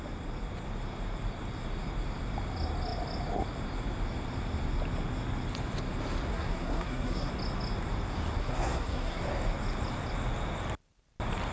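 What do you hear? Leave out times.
Night forest ambience: a steady rushing noise with a low rumble, broken a few times by short high pulsed insect chirps.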